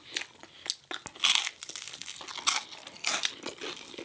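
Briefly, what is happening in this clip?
Chewing and biting into crispy fried food, battered chicken, fish and fries, with wet chewing and a steady run of sharp crunches.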